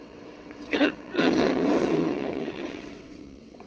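A man with a head cold sneezing: a short catch of breath about a second in, then a longer harsh burst that fades over a second or so. It is heard through a tablet's speaker.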